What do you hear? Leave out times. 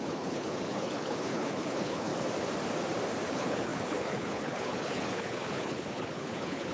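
Ocean surf breaking on the beach: a steady wash of waves with only slight swells in loudness.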